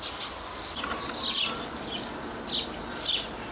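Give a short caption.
Small birds chirping in quick short calls throughout.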